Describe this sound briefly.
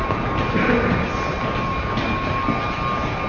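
Sapporo Tozai Line subway train standing at the platform with its doors open, its equipment giving a steady hum with high, pulsing tones over a low rumble.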